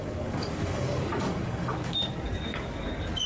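Lift arriving and its sliding doors opening: a low rumble with a few clunks, and a thin high tone in the last second or so.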